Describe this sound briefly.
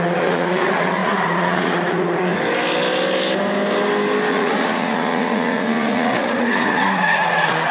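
Two Nissan S13 drift cars tandem drifting: their engines rev up and fall back over and over, with tyres squealing and skidding.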